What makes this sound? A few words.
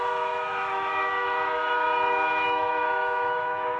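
freight train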